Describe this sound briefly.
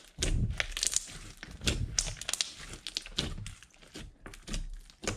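Gold glitter slime being stretched, folded and pressed by hand: many quick crackling, popping clicks.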